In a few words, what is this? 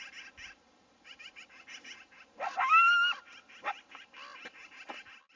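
coyote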